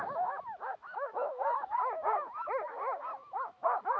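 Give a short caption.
A harnessed sled dog team yelping, whining and barking without a pause, many dogs at once, the eager clamour of sled dogs held stopped on the trail before they can run.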